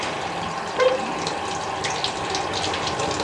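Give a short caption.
Water running steadily in a thin stream, like a tap left on, for a pet budgie's bath.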